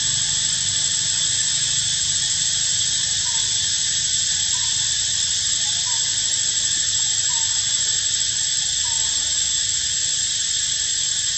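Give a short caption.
Steady high-pitched drone of insects.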